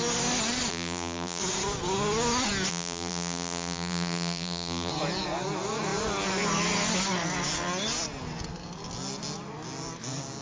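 Several radio-controlled off-road race cars running laps on a dirt track, their small motors whining and revving up and down over one another.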